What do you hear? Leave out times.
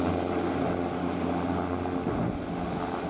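Pilatus PC-12's single turboprop engine running steadily on the ground, a constant propeller drone with no change in power.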